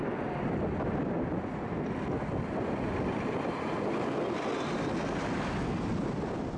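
Jet engines of a departing Airbus A330-300, a steady deep roar that fades off about six and a half seconds in.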